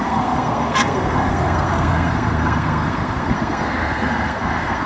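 Road traffic on a highway bridge: a steady tyre-and-engine rumble that swells as a vehicle passes about two seconds in. A brief high click sounds about a second in.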